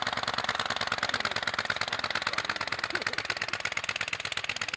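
Anzani three-cylinder fan engine of a Blériot XI running, a rapid, even train of firing pulses. The sound drops off sharply just before the end.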